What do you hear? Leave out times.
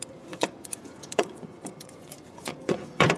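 Irregular metallic knocks and clinks as an Opel Corsa C's starter motor is worked loose and pulled out from between the engine and gearbox.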